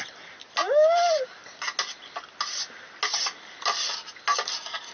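A utensil stirring and scraping in a cooking pot, with repeated short scrapes about two a second. About a second in comes a brief tone that rises and then falls.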